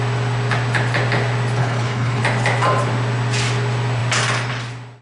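Wooden clicks and clacks as cut plywood plugs are worked out of a hole saw on a drill press and set down on the table. The knocks are loudest about four seconds in and sound over a steady low hum, and everything fades out near the end.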